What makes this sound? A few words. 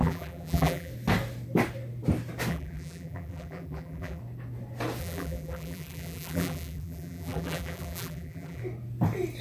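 handling noise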